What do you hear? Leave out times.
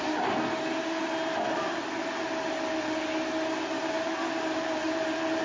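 Komatsu PC160LC hydraulic excavator running steadily, its diesel engine and hydraulics making an even hum while the bucket pushes soil back into a pipe trench.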